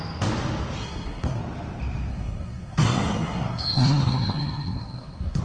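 A volleyball being struck again and again in a rally, about five sharp hits with an echo from the sports hall. A high squeak sounds about three and a half seconds in and lasts over a second.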